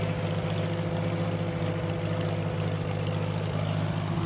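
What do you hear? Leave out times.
1951 Farmall H tractor's four-cylinder gasoline engine running steadily at low speed.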